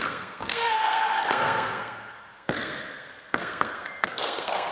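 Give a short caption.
About six sharp cracks and knocks as a sword cuts through upright bamboo and the cut pieces hit a wooden gym floor, several with a brief ringing tone and echo in the hall.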